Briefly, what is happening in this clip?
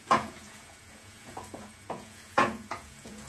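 Wooden spatula stirring and scraping a fry of onions and egg in a non-stick frying pan, with several sharp knocks of spatula or spoon against the pan.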